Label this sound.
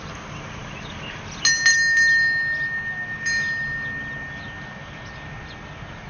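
bell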